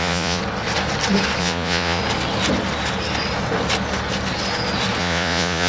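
Paper towel crinkling faintly as a small carburetor part is wiped clean, heard as scattered soft crackles over a steady background hiss.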